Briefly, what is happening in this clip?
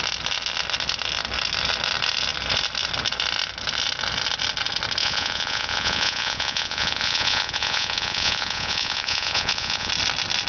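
Portable EDM broken-bolt remover running steadily: a continuous whirring, hissing machine noise with a low steady hum and a fine crackle of clicks throughout.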